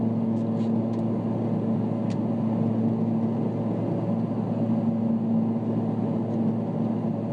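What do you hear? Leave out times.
Steady engine drone of a small aircraft in flight, heard inside the cabin: an even hum over rushing noise.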